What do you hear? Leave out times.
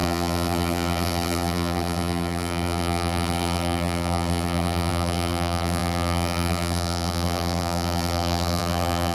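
Caterpillar motor grader's diesel engine running steadily under load while its blade spreads laterite fill.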